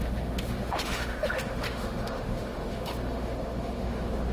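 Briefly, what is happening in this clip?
Swimming-pool water splashing and trickling as a cocker spaniel jumps in and swims.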